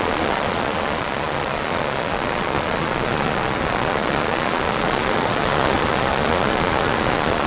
頭城鎮石城里, Yilan County - Standing on the banks
Standing on the banks, Coastal, Sound of the waves
Zoom H6 MS mic+ Rode NT4